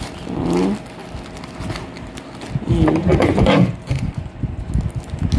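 Plastic courier pouch being handled and turned over in the hands, with irregular rustling and rubbing. Two brief pitched sounds are heard, a faint one about half a second in and a louder one about two and a half to three and a half seconds in.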